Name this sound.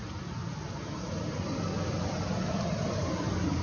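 vehicle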